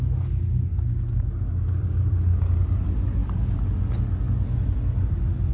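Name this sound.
car engine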